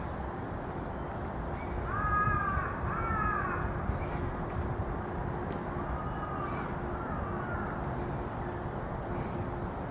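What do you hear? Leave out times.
Crows cawing.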